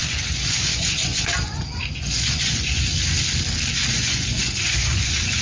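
Frog salad being tossed and squeezed by a hand in a thin plastic glove in a metal tray: crinkling of the glove and rustling of the moist shredded ingredients in irregular strokes.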